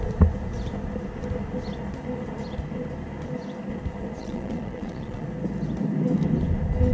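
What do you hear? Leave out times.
Footsteps at a steady walking pace, heard as regular soft ticks.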